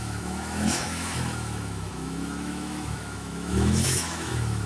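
Riding lawn mower's small engine running while stuck in mud, revving up briefly about a second in and again around four seconds.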